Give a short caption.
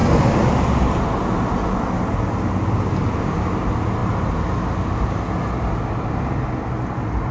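Chevrolet Monte Carlo's V8 driving past with exhaust noise.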